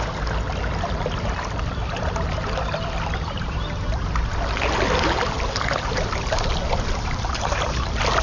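Flowing river water, a steady rushing and rippling that grows a little busier about halfway through.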